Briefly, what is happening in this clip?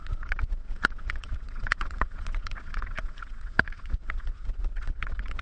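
Mountain bike descending a rough dirt singletrack at speed. Wind buffets the microphone with a constant low rumble, over a steady run of clicks and rattles from the bike and tyres on the trail.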